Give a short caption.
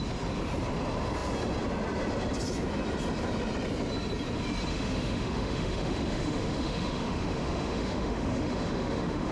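Freight cars of a long CSX manifest train rolling past close by: a steady rumble and rattle with wheels clacking over rail joints. A faint high wheel squeal comes and goes.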